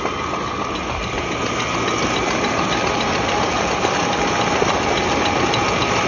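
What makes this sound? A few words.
water pump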